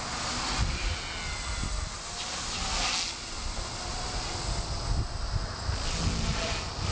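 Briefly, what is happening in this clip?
Walkera 4F200 RC helicopter with an upgraded Turbo Ace 352 motor on an 18-tooth pinion, in flight. Its high motor and gear whine wavers up and down in pitch over a steady rushing rotor noise.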